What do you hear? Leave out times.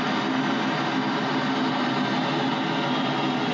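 Steady drone of a light aircraft's engine and airflow heard from inside the cockpit, unchanging throughout.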